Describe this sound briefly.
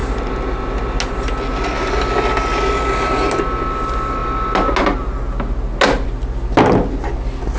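Clicks and knocks from handling a vinyl cutter and a sheet of gold heat transfer vinyl.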